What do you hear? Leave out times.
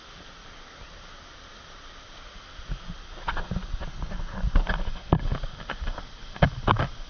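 Rushing water of a waterfall and its plunge pool close to the camera, with loud irregular splashing and sloshing as a swimmer moves through the water.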